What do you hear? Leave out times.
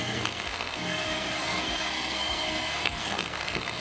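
Electric hand mixer running at a steady speed, its beaters whirring through thick cake batter in the bowl, with a few knocks along the way.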